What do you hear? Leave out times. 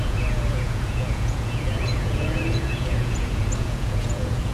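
Birds chirping and calling over a steady low hum.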